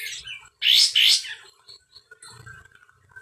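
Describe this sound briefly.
Male kapas tembak (olive-winged bulbul) singing loud, harsh phrases of rapid chattering notes.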